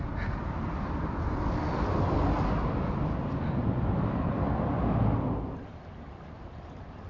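Road traffic going by on a city street, swelling to a peak about two and a half seconds in and easing off. About five and a half seconds in it drops suddenly to a quieter steady rush of water flowing in a shallow canal.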